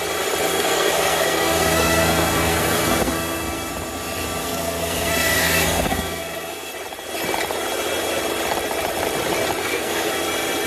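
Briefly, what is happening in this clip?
John Deere 1025R compact tractor's three-cylinder diesel engine running while the tractor clears snow with its front loader.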